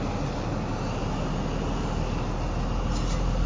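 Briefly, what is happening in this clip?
An HST (InterCity 125) Class 43 diesel power car runs with a low steady engine drone as the train pulls away over the rails.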